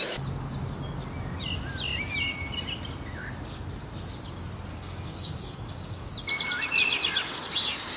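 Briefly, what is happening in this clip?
Several small birds singing and chirping, with short trills and calls overlapping throughout.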